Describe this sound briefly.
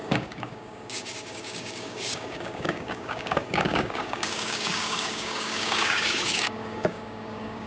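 Tap water running into a sink in two spells while boiled bamboo shoots are handled in a pot, with clunks and knocks of the wet shoots against the pot, over a steady hum.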